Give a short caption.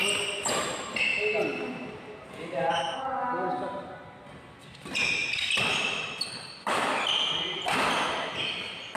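Badminton rackets hitting a shuttlecock back and forth in doubles rallies.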